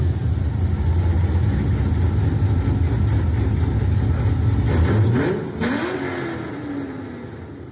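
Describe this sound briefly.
Car engine with a deep exhaust note running loud and being revved several times, each rev rising and falling back.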